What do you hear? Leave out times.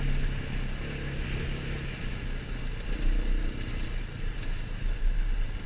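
Off-road motorcycle engine running at low revs as the bike picks its way along a rough lane, the throttle opening and easing off.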